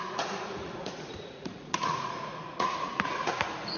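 Pickleball rally: several sharp knocks of paddles hitting the hollow plastic ball and the ball bouncing, some followed by a short ring.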